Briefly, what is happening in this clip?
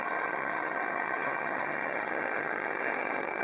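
Helicopter turbine and rotor noise heard inside the cabin: a steady, dense drone with a faint whine.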